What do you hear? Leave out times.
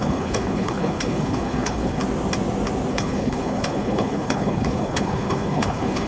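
Steady, even ticking over a low steady hum in the cabin of a car standing still in traffic.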